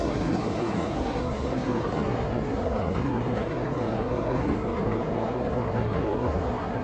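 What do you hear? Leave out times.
Shinkansen bullet train pulling out past the platform.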